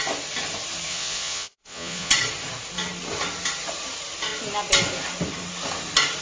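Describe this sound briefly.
Chopped onions and green chillies sizzling in oil in a stainless steel pot, sweating down toward translucent.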